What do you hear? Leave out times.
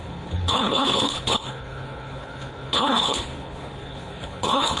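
Small cordless screwdriver driving the valve body bolts of a 68RFE transmission in from the center outward.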